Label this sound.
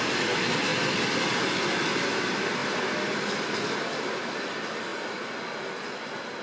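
train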